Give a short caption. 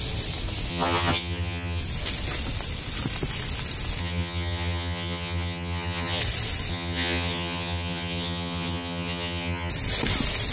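Chicken inasal sizzling on a grill over charcoal: a steady hiss of marinade and fat dripping onto the hot coals, with a few sharp pops and crackles.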